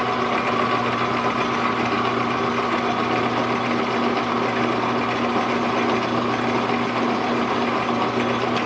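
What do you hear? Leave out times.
Metal lathe running steadily with a constant gear whine while a parting tool cuts into a spinning brass piece.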